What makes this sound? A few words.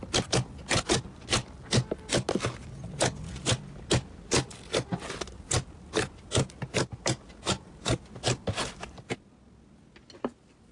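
slime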